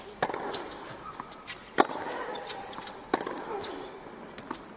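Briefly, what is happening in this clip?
Tennis rally on a hard court.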